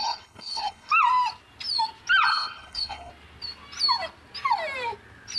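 Two-month-old Saint Bernard puppy whining and crying in distress, afraid to go down the stairs: a steady string of short, high-pitched whines, many sliding down in pitch, with a louder yelp a little past one and a half seconds in.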